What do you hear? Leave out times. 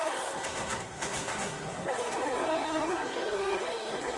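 CSX freight train passing.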